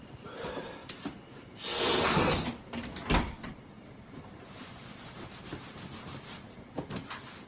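A wooden interior door: a swish about one and a half seconds in, then a sharp click of the latch about a second later, followed by a few faint taps.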